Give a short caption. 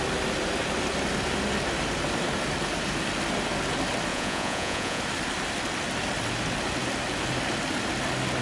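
Shallow stream flowing over pebbles: a steady rush of running water.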